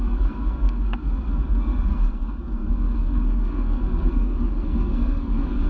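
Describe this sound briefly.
Wind rumble and road noise on a camera mounted to a moving road bike.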